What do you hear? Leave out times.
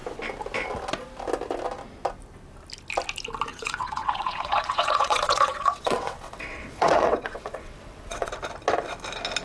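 Glassware and dishes being handled, with small clinks and knocks.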